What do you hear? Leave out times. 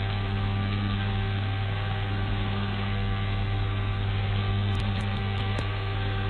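Steady electrical mains hum with a layer of even hiss in the camera's audio feed. It is a constant low drone with fainter steady overtones above it and does not change.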